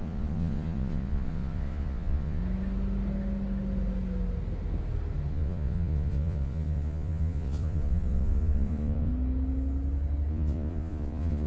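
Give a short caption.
Transbus Trident bus engine and ZF automatic gearbox heard from inside the saloon while driving. The engine note rises and falls several times as it accelerates, changes gear and eases off, over a steady low rumble. The gearbox is one the title calls slipped.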